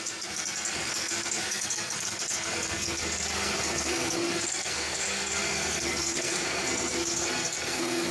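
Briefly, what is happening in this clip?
Corded electric drill running steadily as the motor of a homemade wood lathe, with a hand chisel held against the spinning wooden workpiece, giving a rough cutting rasp over the motor's whine.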